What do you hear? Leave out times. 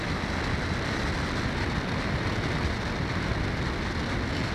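Steady rush of wind buffeting the onboard camera of a foam FPV model plane in flight.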